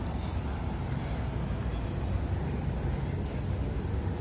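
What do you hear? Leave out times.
Street traffic at night: cars driving past on the road, a steady low road rumble with no break.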